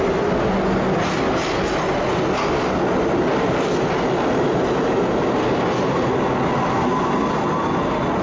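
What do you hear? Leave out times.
New York City Subway 7 train pulling out of the station and running past, with a steady low hum, wheels clattering over rail joints and high-pitched wheel squeal.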